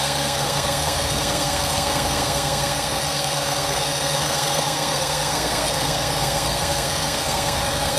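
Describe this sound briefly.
Latrax Alias quadcopter's motors and propellers whining steadily in flight, recorded up close by the action camera mounted on the drone.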